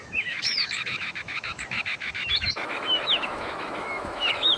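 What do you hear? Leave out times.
Small birds chirping and calling in short, repeated notes.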